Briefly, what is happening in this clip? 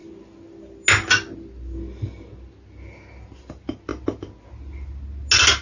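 Small ceramic ramekins clinking and scraping against a glass mixing bowl as ingredients are tipped in.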